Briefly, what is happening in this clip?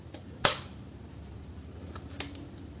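Eggs cracked open over a stainless steel bowl.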